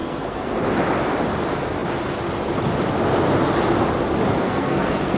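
Choppy sea water washing and splashing, with wind buffeting the microphone; the wash swells about half a second in and again past the middle. A faint steady hum runs underneath.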